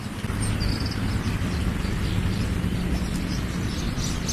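Outdoor ambience: a low, steady hum that sets in about half a second in, with faint high chirps above it.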